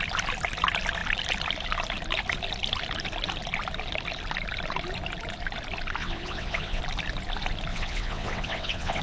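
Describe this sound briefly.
Shallow stream flowing steadily over stones and leaves.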